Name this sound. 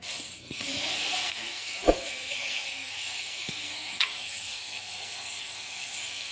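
pressure washer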